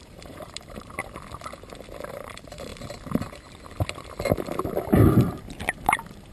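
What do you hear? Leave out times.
Underwater sound picked up through an action camera's waterproof housing: irregular muffled knocks and rushes of water while a speared fish is handled on the spear shaft.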